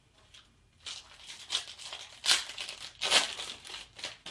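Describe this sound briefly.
Wrapper of a Panini Prizm football card pack crinkling and tearing as it is ripped open.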